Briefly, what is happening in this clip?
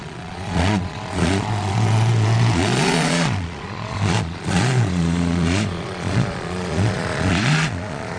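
Mud-bogging pickup trucks' big engines revving hard, the pitch climbing and dropping over and over as they power through a mud pit.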